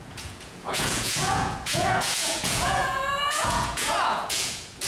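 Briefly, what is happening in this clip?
Kendo sparring: bamboo shinai striking and clacking against armour, bare-foot stamps on the wooden dojo floor, and long, drawn-out kiai shouts that rise and fall in pitch. The shouts and strikes come in flurries.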